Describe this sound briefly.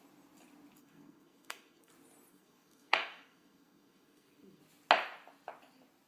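Pembroke Welsh Corgi puppy gnawing a bully stick: irregular clicks and small knocks of chewing.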